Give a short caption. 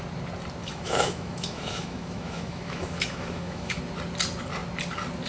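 A person eating cold kimchi noodles: chewing and slurping noodles, with scattered short clicks and a few louder slurps.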